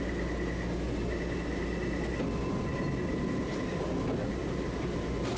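Taipei Metro Wenhu Line Innovia APM 256 train standing at a station platform, its onboard equipment running with a steady hum. Faint steady tones sound over it, and a few sharp clicks come just before the end.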